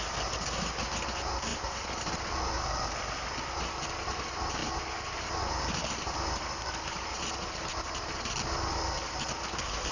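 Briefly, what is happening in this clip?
Portable air compressor running steadily, with repeated sharp pops of a pneumatic stapler firing staples through quarter-inch plywood underlay into the subfloor.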